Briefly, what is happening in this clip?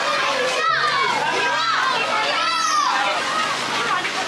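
Street crowd of overlapping voices, with children calling and shouting.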